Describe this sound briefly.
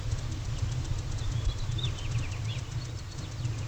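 Barn owlets in a nest box, mostly quiet over a faint steady low rumble.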